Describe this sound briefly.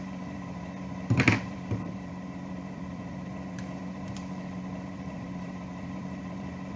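Steady machine-like background hum with a few fixed tones.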